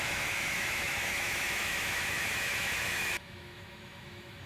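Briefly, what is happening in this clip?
A-10 Thunderbolt II's twin turbofan jet engines running on the ground: a loud steady rush with a high whine.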